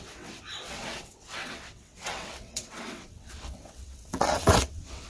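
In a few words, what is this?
rubbing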